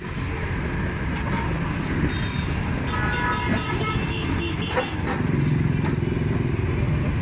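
Steady roadside traffic noise of motorbikes and cars going by. The sound cuts out for an instant just after the start.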